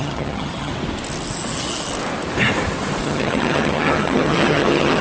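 Sea surf washing against rocks, with wind buffeting the microphone; the wash grows louder about halfway through.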